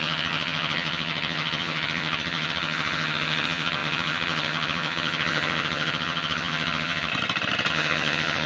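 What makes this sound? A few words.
tractor engine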